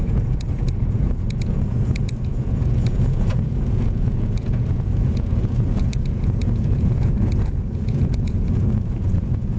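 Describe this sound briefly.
Car driving on a gravel road: a steady low rumble of engine and tyres, with frequent small ticks and crackle of gravel under the tyres.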